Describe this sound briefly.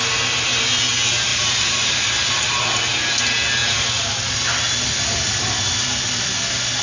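A steady mechanical hum with an even hiss over it, as from a machine or fan running.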